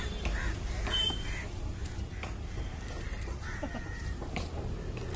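Fish-market ambience: crows calling over a steady low background rumble, a brief shrill toot about a second in, and a few sharp knocks of the knife against the wooden chopping block as a large fish is cut open.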